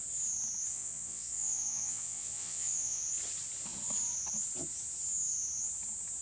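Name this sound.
insects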